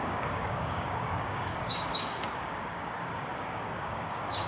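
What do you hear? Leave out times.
A small bird chirping out of sight.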